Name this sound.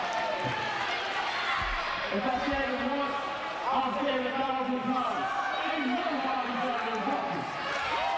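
voices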